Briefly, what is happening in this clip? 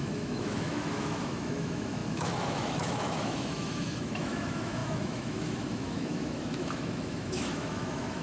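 Trumpf Trumatic 160R CNC turret punch press running with a steady machine noise while punching sheet metal.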